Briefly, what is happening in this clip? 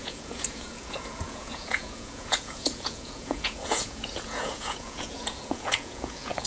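Close-miked eating: a man biting and chewing a curried chicken leg eaten by hand, with many sharp, irregular clicks and crunches.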